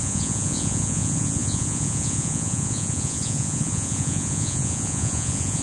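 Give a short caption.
Insects shrilling in one steady, unbroken high drone, over a low background rumble.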